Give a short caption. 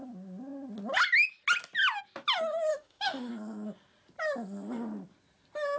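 Small dog growling defensively in a string of short bursts at a plastic water bottle held close to it.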